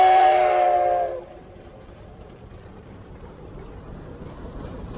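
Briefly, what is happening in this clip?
Heisler #6 geared steam locomotive's whistle blowing one long blast of several notes sounding together.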